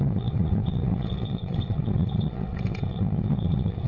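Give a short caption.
Side-by-side UTV engine running steadily under way, with the body and roll cage rattling and clattering over the bumps of a dirt trail.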